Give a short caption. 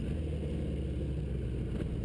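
Suzuki GS850's air-cooled inline-four engine running under way, heard from the rider's seat. The revs rise and fall in pitch several times as the bike accelerates and slows.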